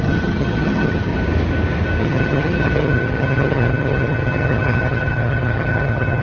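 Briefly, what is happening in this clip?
Freight train tank cars rolling past a grade crossing, a heavy rumble with wheels clattering over the rail joints. As the rumble thins.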